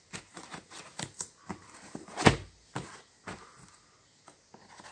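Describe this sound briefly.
A cardboard parcel being cut and opened: a craft knife slitting packing tape, with cardboard scraping, tearing and being pulled open. Irregular taps and scrapes, with a few louder tearing bursts.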